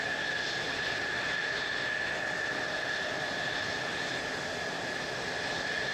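Mitsubishi F-2 fighter's F110 turbofan running at taxi power: a steady high whine over a rushing hiss.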